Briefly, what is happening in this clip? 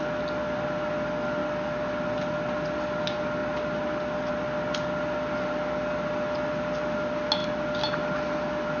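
Carving knife cutting into a wooden block by hand: scattered short, crisp clicks and scrapes as chips are sliced off.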